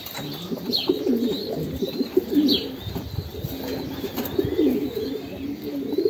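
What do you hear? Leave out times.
Racing pigeons cooing: a run of low, warbling coos, with a few short, high, falling chirps from other birds.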